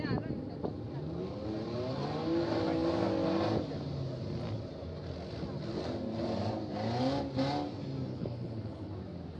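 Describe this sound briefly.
Several demolition-derby cars' engines revving and running together across the arena, their pitch rising and falling again and again, with scattered sharp bangs of cars hitting each other.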